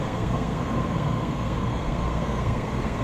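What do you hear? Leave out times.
Taiwan Railway EMU3000 electric multiple unit pulling into the station, its running noise growing steadily louder as the cars pass. A faint whine runs beneath the rumble and dips slightly in pitch as the train slows to stop.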